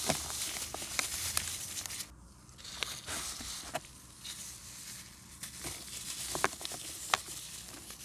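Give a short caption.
Dry moulded black sand being crumbled by gloved hands: a gritty, rustling crunch with powder sifting down, broken by scattered sharp cracks as chunks snap apart.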